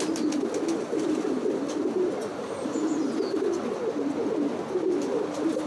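Several domestic pigeons cooing at once, their low, wavering coos overlapping into a continuous murmur.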